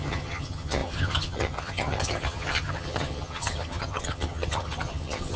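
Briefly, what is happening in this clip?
Close-miked eating sounds: chewing, biting and lip-smacking as several people eat chicken and rice with their hands, a dense run of small wet clicks and smacks.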